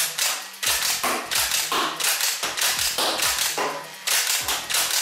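Unmodified motorised Nerf Elite flywheel blaster firing foam darts in quick succession, about two or three sharp shots a second, over the steady hum of its flywheel motors on stock 4.5 V battery power.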